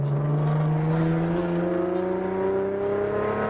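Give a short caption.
Car engine heard from inside the cabin, accelerating hard with its revs climbing steadily in one gear.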